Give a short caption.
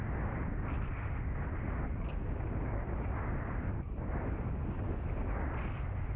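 Strong wind buffeting the microphone during a kitesurfing run: a loud, steady rushing rumble with brief gusty swells.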